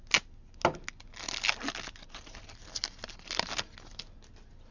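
Foil wrapper of a Pokémon trading card booster pack being torn open and crinkled by hand: a string of sharp crackles, densest about one and a half seconds in.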